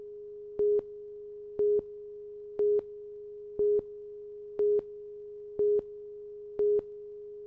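Television broadcast countdown slate tone: a steady mid-pitched tone with a louder beep of the same pitch once a second, marking each number of the countdown, nine beeps in all before it cuts off.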